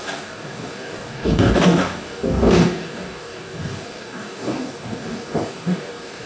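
A few dull clunks and knocks, the loudest about two and three seconds in, then a couple of fainter taps: workshop handling noise as light oil is fetched for the drill press parts.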